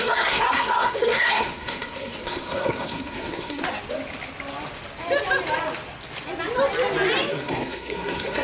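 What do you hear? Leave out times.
Voices of children and adults talking and calling out, with no clear words.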